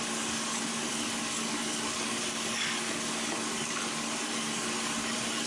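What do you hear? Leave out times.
Steady drone of running machinery: a loud, even hiss with a low two-note hum under it, unchanging throughout.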